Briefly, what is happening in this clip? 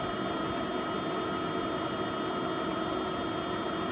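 PATHFAST immunoassay analyzer running: a steady mechanical hum with several whining tones from its drive.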